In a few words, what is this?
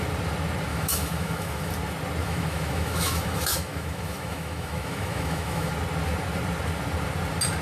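spatula and pan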